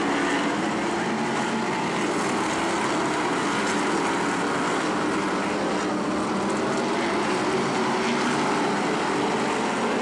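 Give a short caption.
Several modified race cars' engines running hard around an oval track, blending into one continuous loud drone with no letup.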